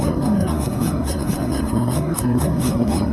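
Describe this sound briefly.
Graphite pencil sketching lightly on sketchbook paper: a run of short, faint scratchy strokes.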